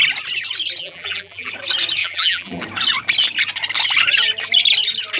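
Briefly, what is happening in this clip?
Several budgerigars chattering, a steady stream of chirps and squawks without a break.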